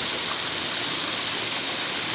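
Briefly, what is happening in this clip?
Waterfall: water pouring down a rock face in thin streams and splashing onto the rocks below, a steady even hiss.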